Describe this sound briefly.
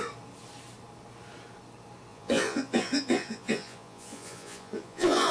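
A man coughing hard in fits.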